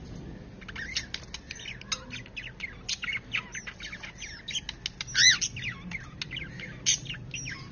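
Cockatiels chirping and squawking in a quick run of short, high calls, the loudest just under five and a half seconds in; the calling thins out near the end.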